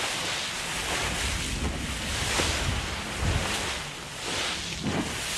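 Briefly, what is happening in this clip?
Wind buffeting the microphone and water rushing and spraying along the hull of a Volvo Ocean 65 racing yacht sailing fast through open sea, in gusty surges.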